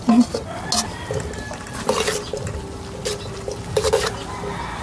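Shredded young coconut being tipped into a stainless steel colander of canned fruit and stirred with a metal spoon: about five sharp clinks and scrapes of metal against the colander.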